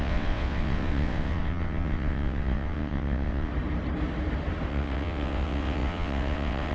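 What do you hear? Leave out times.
FS D445 diesel locomotive hauling freight wagons, its engine giving a deep, steady rumble over the noise of the train on the rails.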